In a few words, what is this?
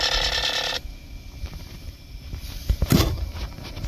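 actuator motor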